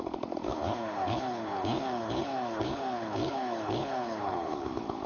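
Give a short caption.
Stihl 038 chainsaw's two-stroke engine running freshly warmed after a cold start. It is blipped on the throttle several times.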